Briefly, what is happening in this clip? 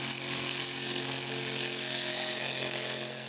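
A two-cylinder John Deere pulling tractor's engine running hard at high, steady revs while it drags a weight-transfer sled.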